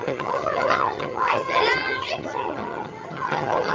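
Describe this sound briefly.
Children's voices: several kids chattering, calling and squealing at play.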